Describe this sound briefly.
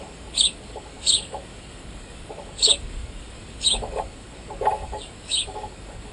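Sparrows chirping, short high-pitched chirps at irregular intervals, over bursts of rapid pecking at bread held in a tent guy line. The pecking carries up the line into the tent pole and sounds unnaturally loud.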